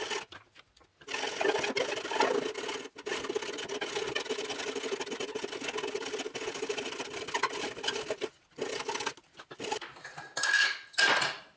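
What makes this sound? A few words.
hand saw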